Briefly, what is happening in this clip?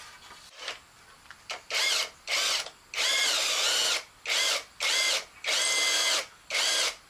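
Electric drill running, first in a string of short bursts.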